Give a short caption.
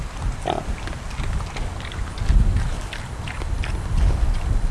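Meat pigs grunting as they eat feed off the ground, with a few short calls.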